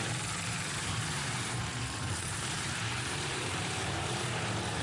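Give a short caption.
Engines of stock full-size demolition derby cars running loud and revving up and down again and again, several at once.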